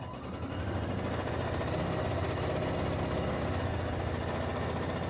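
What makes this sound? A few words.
sewing machine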